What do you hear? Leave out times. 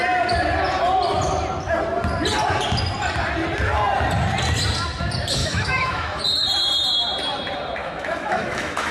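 A basketball bouncing on a hardwood gym court during play, under the chatter and calls of spectators and players in a large gymnasium.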